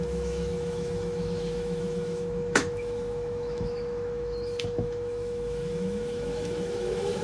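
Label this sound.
pottery wheel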